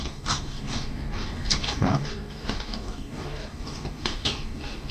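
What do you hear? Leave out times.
Close-up chewing of crunchy fried dried fish, bones and all.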